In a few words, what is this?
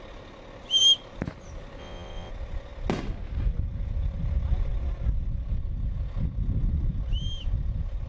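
fireworks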